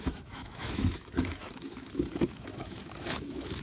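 Cardboard packing and a thin plastic bag crinkling, rustling and scraping as a soundbar is pulled out of its box, in irregular crackles.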